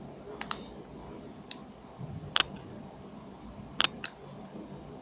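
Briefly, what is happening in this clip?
Buttons on a VIBOTON C120 air-mouse remote being pressed.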